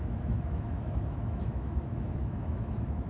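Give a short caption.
Steady low rumble of road and engine noise from a moving car, heard from inside it.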